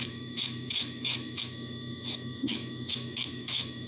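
Electric pet nail grinder running with a steady high whine, its metal grinding tip rasping against a dog's toenail in about a dozen short, irregular strokes as the sharp edges are filed smooth.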